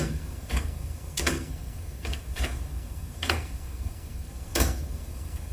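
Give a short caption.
Keys pressed one by one on the SCP-294 coffee vending machine's keyboard: about ten separate clicks at an uneven pace over a low hum.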